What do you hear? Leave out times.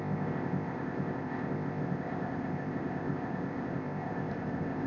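The Airbus A320-232's IAE V2500 turbofan engines and rushing air heard inside the passenger cabin, a steady drone with a few held tones through it.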